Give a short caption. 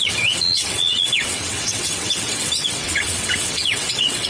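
Oriental magpie-robin (kacer) singing: groups of clear whistled phrases with rising and falling glides, separated by short pauses, over a steady rushing hiss of water.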